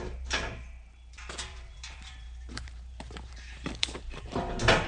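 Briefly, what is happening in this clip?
Clanks and knocks of log handling: an aluminium loading ramp set down and a cant hook working a log.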